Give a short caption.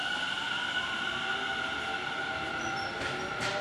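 Tobu 50050-series electric train pulling out of a station.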